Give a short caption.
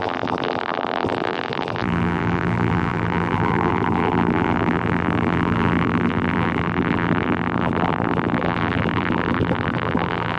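Airplane engines running loud and steady as an aircraft moves close by, a dense rush with a faint high whine.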